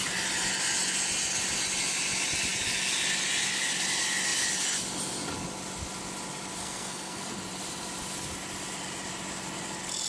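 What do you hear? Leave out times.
Automatic CNC wood-turning lathe cutting a spinning wooden blank: a steady hiss of the tool shaving wood over the whine of the machine's motors.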